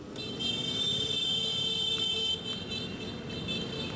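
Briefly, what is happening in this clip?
Many motorcycle engines running together in slow procession, with horns honking.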